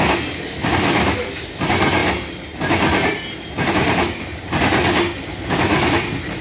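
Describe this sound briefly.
Freight train's open-top hopper cars rolling past at speed.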